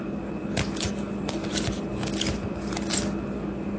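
Rigid plastic card holders clicking and rustling faintly as a stack of trading cards is handled and sorted by hand, with a few light clicks spread through it over a steady low hum.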